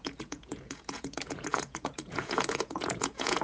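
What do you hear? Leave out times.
A person gulping a drink from a large plastic bottle.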